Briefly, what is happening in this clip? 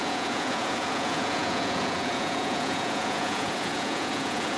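Helicopter cabin noise in level flight: the engine and rotor make a steady drone under a rushing hiss, with a faint steady whine, all unchanging.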